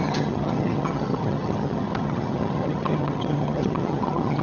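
Tennis ball bouncing on a hard court: scattered sharp knocks, then a quicker run of smaller bounces in the last two seconds as the ball is bounced before a serve.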